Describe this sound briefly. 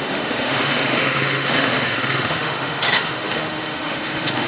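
Street traffic noise from passing motorbikes and cars.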